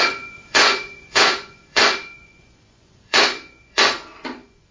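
Hammer tapping a bearing onto the shaft end of a ball screw through a block slid over the shaft. Seven sharp blows, each with a short ring: four about two-thirds of a second apart, a pause, then two more and a lighter last one.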